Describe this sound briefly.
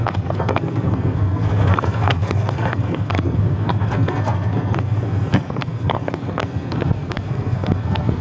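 Rain pattering on a car's roof and windscreen, heard from inside the cabin as many sharp ticks over the steady low hum of the moving car.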